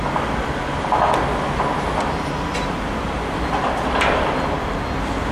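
Railway platform ambience: a steady low rumble with a faint thin hum above it, broken by a few short sharp clicks.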